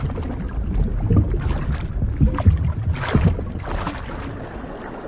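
Water sloshing and splashing over a low rumble, with a few brief splashes in the first half that fade away towards the end.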